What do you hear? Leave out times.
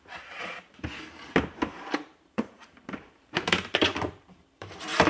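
White plastic storage bins and their lids being handled on a cabinet shelf: irregular knocks and thunks of plastic set down and moved, with a few longer noises in between.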